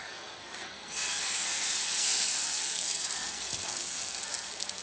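Dosa batter poured onto a hot tawa, with a sizzle that starts suddenly about a second in and holds steady.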